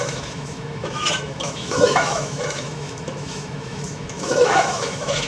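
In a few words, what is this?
spoon stirring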